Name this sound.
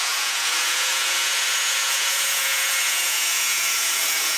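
angle grinder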